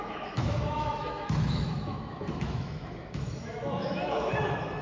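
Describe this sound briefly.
Volleyball rally in a gym: several sharp thuds of the ball being hit and striking the floor, echoing in the hall, mixed with players' loud shouted calls.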